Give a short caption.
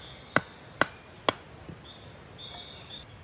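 Firewood being chopped into kindling.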